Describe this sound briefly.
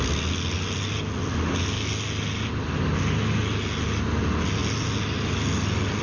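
Diesel engines of heavy earthmoving machines running.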